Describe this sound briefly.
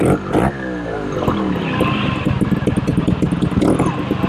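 Trials motorcycle engine revving in short bursts as the bikes pick their way up a rocky section, with knocks and clatter from the tyres and frame striking rock.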